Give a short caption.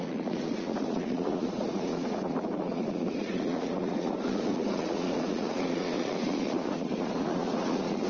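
Rough sea surf breaking and washing up a fine-pebble beach: a steady rushing wash of waves, with wind on the microphone.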